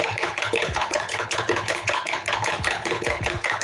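Fork whisking raw eggs in a bowl: a rapid, steady clatter of the fork striking the bowl, about eight clicks a second.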